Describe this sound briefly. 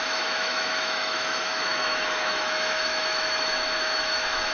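Vax SpotWash Duo spot cleaner running with a steady motor whine and suction hiss as its hand tool is drawn over a carpet floor mat, extracting dirty water. The suction noise swells and fades as the tool is pushed and lifted, with a low rumble that comes and goes.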